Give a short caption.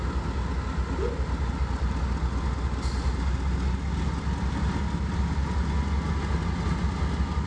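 GE Dash-9 diesel-electric freight locomotive approaching at track speed: a deep, steady engine rumble that grows slowly louder.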